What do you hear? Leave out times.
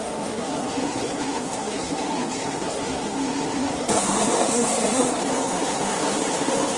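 Airbrush hissing as it sprays paint onto small model parts, over a hobby spray booth's extractor fan running with a steady hum.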